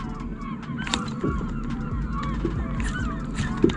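A distant flock of birds calling: many short, overlapping honking calls, faint and continuous, with a few light clicks.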